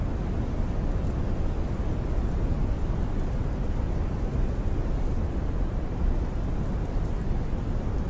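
Steady, dense rumbling noise, heaviest in the low end, with faint crackles scattered high up and no clear tones or beat.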